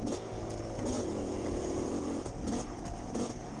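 Two-stroke dirt bike engine running on the trail, revving up and easing off as the rider works the throttle, with wind noise over it.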